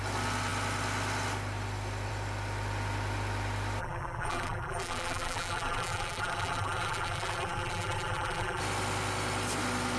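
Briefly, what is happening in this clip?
Diesel injection pump test bench running steadily, its drive motor turning an inline injection pump that is pumping fuel through the test nozzles, with a steady low hum.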